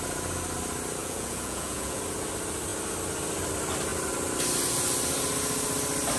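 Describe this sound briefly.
Vacuum-forming machine's motors and pumps running with a steady mechanical hum made of several steady tones.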